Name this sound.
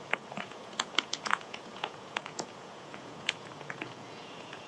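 animals feeding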